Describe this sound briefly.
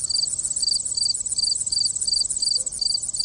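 Singing insects.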